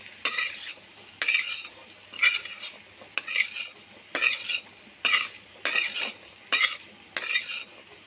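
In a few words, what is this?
ladle stirring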